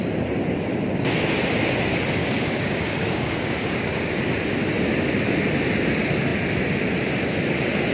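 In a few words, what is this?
cricket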